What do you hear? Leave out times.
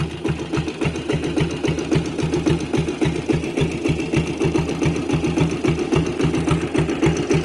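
Single-cylinder diesel engine of the water-pump type, fitted in a 1986 Royal Enfield Bullet, idling with a steady, rapid diesel knock.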